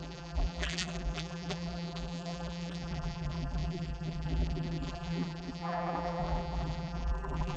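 Wind buffeting a GoPro's microphone high on a tower crane jib, a steady low rumble, with a few short metallic clinks of hardware about half a second in and again near the end.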